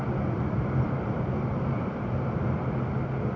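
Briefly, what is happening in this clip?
Steady engine and road noise from a moving truck.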